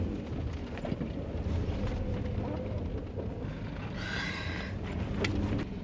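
A car running, a steady low rumble heard inside the cabin, with a louder sound right at the start and a brief higher-pitched sound about four seconds in.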